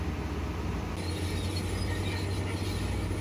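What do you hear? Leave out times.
Dongfeng dump truck's diesel engine running steadily under load while the hydraulic hoist raises the bed and the soil load slides out of the back.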